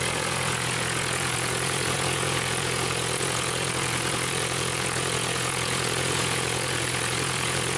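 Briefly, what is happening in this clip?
Beagle Pup light aircraft's piston engine and propeller idling steadily on the ground.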